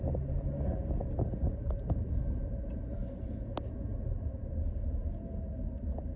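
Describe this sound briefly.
Steady low road rumble of a car driving, heard from inside the cabin.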